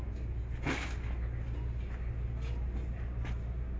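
Shop-floor background of a steady low hum, with one sharp knock about a second in and a few fainter clicks later: the clatter of workers stocking shelves.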